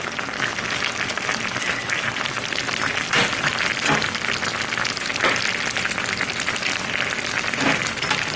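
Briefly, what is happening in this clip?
Chicken and vegetable stew in tomato sauce sizzling and crackling steadily in a wide frying pan.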